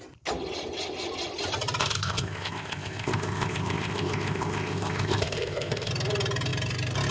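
Old tractor's diesel engine running loud with no silencer, a rapid, harsh exhaust beat. It comes in abruptly about half a second in and gets heavier and louder about one and a half seconds in as the tractor gets under way.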